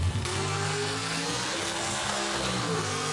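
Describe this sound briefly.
Pulling truck's engine running hard as it hauls the weight sled.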